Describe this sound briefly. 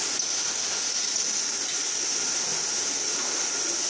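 Bottle conveyor and automatic carton-packing machinery running: a steady high hiss and hum.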